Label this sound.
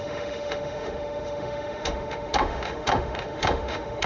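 hand tool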